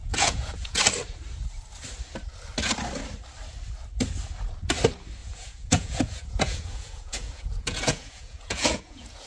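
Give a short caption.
Wet plaster being scooped by a gloved hand and smeared and patted onto a masonry wall.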